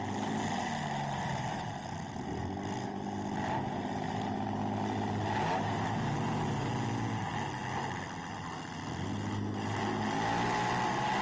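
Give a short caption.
Several demolition derby trucks and SUVs running at full throttle, their engines revving up and down over and over as they accelerate and back into hits, with a few sharp knocks of impacts in between.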